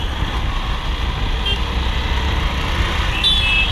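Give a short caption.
Motorcycle running on the move through traffic: a steady rumble of engine and wind noise on the rider's camera.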